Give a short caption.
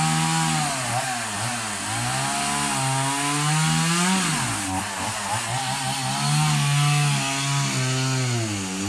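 Two-stroke chainsaw running hard while cutting through a felled coconut palm.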